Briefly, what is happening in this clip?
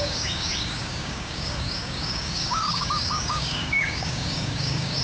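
Zebra dove cooing.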